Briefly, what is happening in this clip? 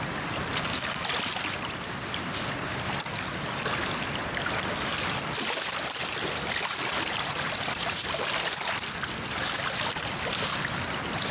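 Water washing against a rocky shore.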